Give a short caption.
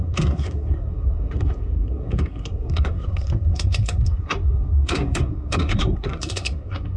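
Socket on a torque wrench clicking and clunking irregularly against the rear axle nut of a Ford Transit hub as the nut is worked loose. The clunking is the sign of a socket not pushed on hard enough; seated firmly, the nut turns smoothly without it.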